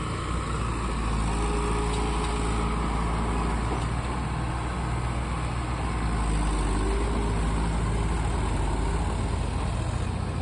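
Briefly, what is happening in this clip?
Diesel tractor engines running steadily while the tractors work through deep mud.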